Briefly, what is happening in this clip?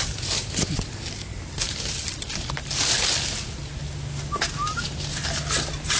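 Hands handling short lengths of plastic PVC pipe and other small objects.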